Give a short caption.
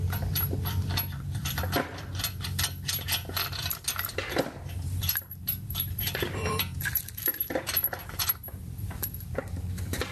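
Lug nuts being loosened with a steel lug wrench and spun off a car's alloy wheel by hand: repeated light metallic clinks and rattles of wrench and nuts, over a steady low hum.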